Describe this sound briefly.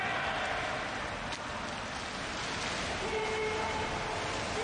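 Echoing swimming-pool race ambience: a steady wash of splashing water and crowd noise.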